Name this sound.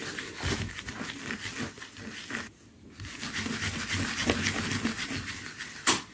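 dough rolling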